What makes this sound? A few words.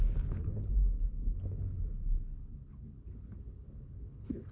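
wind noise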